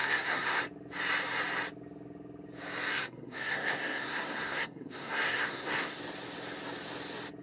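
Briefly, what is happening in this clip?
Airbrush spraying paint.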